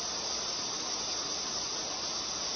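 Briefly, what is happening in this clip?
Steady rush of a shallow stream flowing over a rocky, sandy bed, with a constant high hiss over it.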